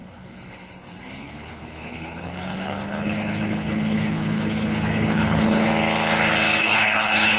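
Quicksilver ultralight's Hirth F23 50 hp opposed two-stroke engine and propeller at full takeoff power. The engine note rises in pitch over the first few seconds, then holds steady while growing steadily louder as the aircraft rolls, lifts off and comes closer.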